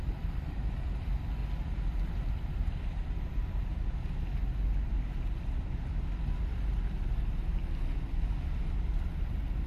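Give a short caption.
Steady low rumble of wind buffeting the microphone and water washing around the breakwater's concrete blocks, with a faint low drone from a large container ship passing close by.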